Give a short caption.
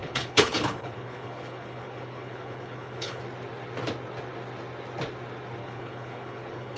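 Scattered clicks and knocks of dishes, containers and a cutting board being handled at a kitchen sink.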